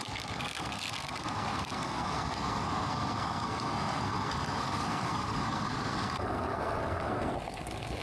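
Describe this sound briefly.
Canister gas stove burning with a steady hiss under its pot of water, which is coming to a hard boil.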